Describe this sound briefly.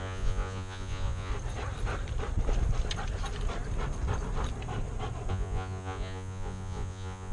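A dog panting close to the microphone. Under it runs a low rumble, with many small quick knocks from the camera mount jostling as the dog moves.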